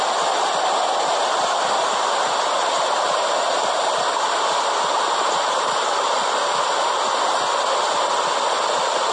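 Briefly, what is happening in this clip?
Steady whooshing hiss of a womb-sound recording made to soothe babies, even and unbroken, with no beat or pulse in it.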